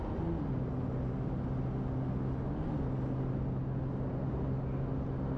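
Bajaj Pulsar 125's 124.4cc single-cylinder engine running hard near its top speed of about 100 km/h, heard from the rider's seat with wind rushing past. The engine note dips in pitch about half a second in, then holds steady.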